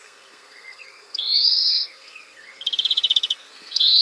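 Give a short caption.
Songbirds singing: a string of short, clear rising whistles and quick trilled phrases.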